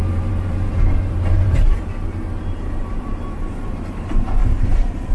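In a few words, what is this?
van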